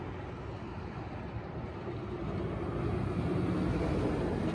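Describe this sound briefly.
Rocky Mountain Construction hybrid roller coaster train running the circuit on a test cycle.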